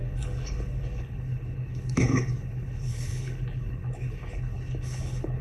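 Metal fork clinking and scraping against a ceramic plate while eating, with one sharp clink about one and a half seconds in and two brief scrapes after it, over a low steady hum.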